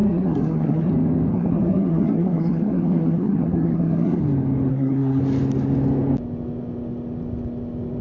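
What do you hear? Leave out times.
Car engine running at a steady speed with road noise, heard from inside the car.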